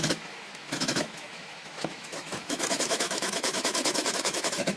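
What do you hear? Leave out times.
A metal hand file rasping along the edges of a PVC sheet box in fast back-and-forth strokes, in several runs with short breaks, smoothing the box's edges.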